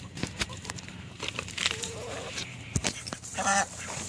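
A young female duck gives one loud, short quack near the end. The loud quack marks her as a duck (female), since drakes make only a whispery sound. A few faint clicks come before it.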